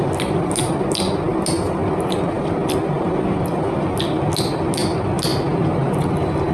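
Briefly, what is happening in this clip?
Close-up mouth sounds of eating a soft peeled banana: chewing with wet lip smacks and clicks, scattered irregularly over a steady low background hum.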